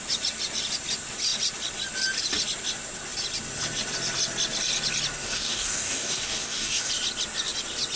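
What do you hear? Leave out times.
Insects chirring: a steady, high-pitched trill with fast pulsing that goes on without a break.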